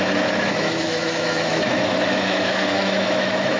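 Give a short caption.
Cold saw's electric motor running while its toothed steel blade is fed down through steel stock clamped in the vise, making a 45-degree miter cut.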